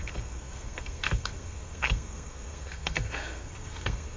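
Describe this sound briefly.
Scattered small clicks and taps of hands working on the parts of a disassembled LCD panel, irregular and of uneven strength, over a steady low hum.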